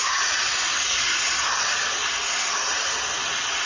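One long, steady hiss of a pressurized spray jet washing lapping-compound grit off a valve seat and valve in a cylinder head.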